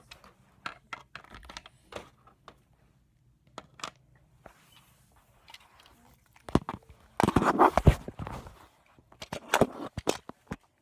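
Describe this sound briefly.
Handling noise: scattered clicks, knocks and rubbing as a phone is moved about and toys are shifted around a dollhouse.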